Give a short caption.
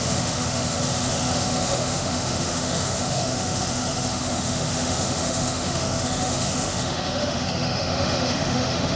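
Wheat thresher running steadily as wheat sheaves are fed into it, a continuous mechanical drone from its engine drive and threshing drum.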